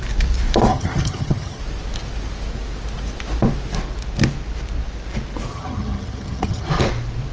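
Plastic shrink wrap on a CD album being slit open with a blade: scattered small crinkles and clicks, the sharpest about half a second in and near the middle, over a steady low hum.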